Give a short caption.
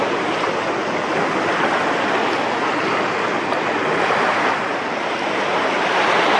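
Small waves washing on the shore.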